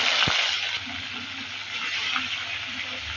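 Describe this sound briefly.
Pieces of rohu fish going into hot oil in a wok.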